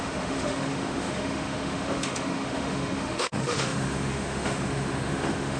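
Steady background noise and machine hum of a busy charcoal-grill kebab stall. About three seconds in, a sharp click and a momentary dropout mark an edit cut.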